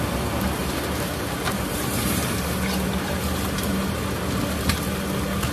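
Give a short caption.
Yakitori chicken skewers sizzling on a street-stall grill: a steady hiss with scattered light clicks.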